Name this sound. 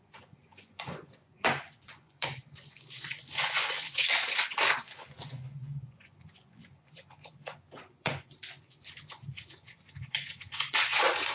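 card pack wrapper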